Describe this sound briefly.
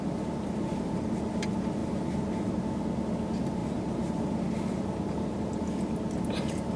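Steady low hum inside a car cabin, with a few faint clicks of someone chewing pizza.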